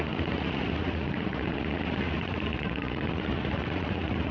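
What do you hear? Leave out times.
Diesel engine of a bulkhead sand-carrier ship running steadily, a fast, even throb.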